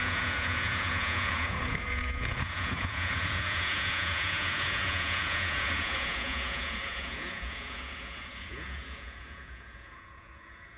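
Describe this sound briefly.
Snowmobile engine idling and blipping at a drag-race start line.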